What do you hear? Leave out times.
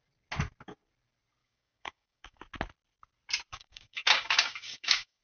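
Scattered clicks and knocks of things being handled on a kitchen counter.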